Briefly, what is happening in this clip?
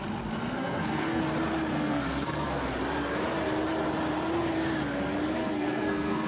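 Mitsubishi Pajero's engine running under load off-road.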